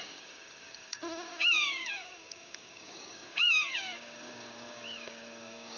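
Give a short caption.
Roe deer call (manok) blown to imitate a doe's high squeak.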